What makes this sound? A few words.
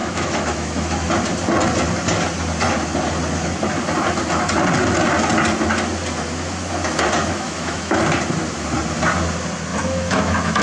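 excavator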